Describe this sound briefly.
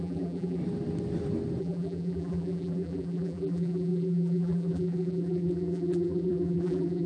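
Jet airliner engines heard from inside the cabin during taxi.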